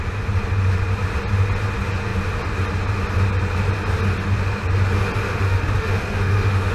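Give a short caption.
Yamaha FZ6R motorcycle's 600 cc inline-four running steadily while riding, under a steady rush of noise.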